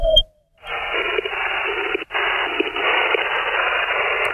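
Shortwave receiver audio on the 27 MHz CB band. A falling whistle tone fades out, a brief moment of dead air follows, then steady static hiss of an empty channel comes through the narrow upper-sideband filter.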